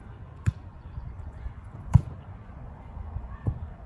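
Volleyball struck by hands during a rally: three separate sharp slaps, the middle one about two seconds in much the loudest, over a steady low rumble.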